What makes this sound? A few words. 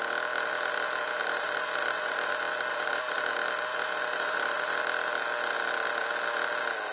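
nitro engine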